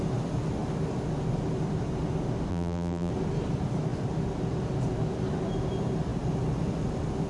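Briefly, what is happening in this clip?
KiHa 75 series diesel railcar running along the line, heard from inside the car: a steady drone from its Cummins diesel engine and running gear, with a steady whine and the rumble of wheels on rail.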